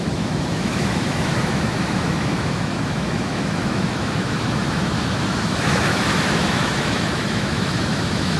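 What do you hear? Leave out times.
Ocean surf of about 4–6 ft breaking and washing ashore: a steady rushing noise.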